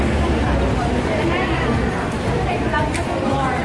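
Indistinct voices of people talking nearby: background chatter in a busy shop.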